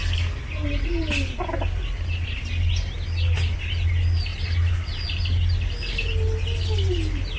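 Many small birds chirping on and off, over a steady low hum, with two sharp clicks early on and a lower drawn-out call that falls in pitch near the end.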